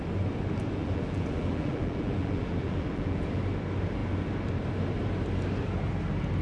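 Steady road and tyre noise with a low engine hum, heard inside a car's cabin at interstate speed.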